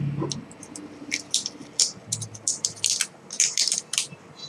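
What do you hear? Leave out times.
Irregular crackling clicks of adhesive tape being pulled and pressed down to hold an IC socket on a circuit board.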